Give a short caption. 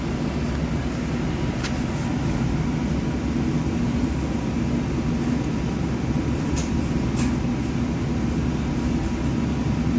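Cabin noise of a Bustech ZDI battery-electric bus under way: steady road and tyre noise with a constant hum from the drive. A few sharp ticks and rattles break through now and then.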